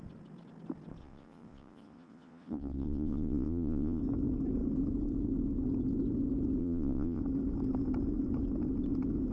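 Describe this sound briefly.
Steady rumble of a bicycle ride picked up by the camera's microphone, with light rattling clicks from bumps.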